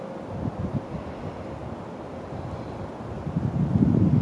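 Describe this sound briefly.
Wind buffeting the camera microphone in low rumbling gusts over a steady hiss.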